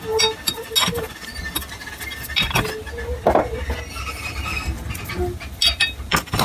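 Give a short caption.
Metal lathe running steadily with a faint high whine.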